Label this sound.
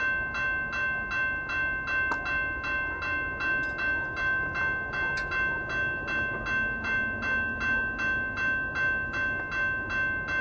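crossing bell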